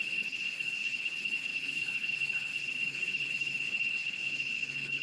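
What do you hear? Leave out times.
Steady, shrill chorus of insects: one high-pitched trill held without a break, over a faint low hum.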